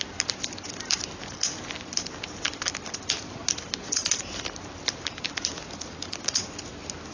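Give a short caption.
Amazon parrot chewing a hard plastic foot toy: irregular sharp clicks, crunches and scrapes of beak on plastic, coming in busy flurries with pauses between.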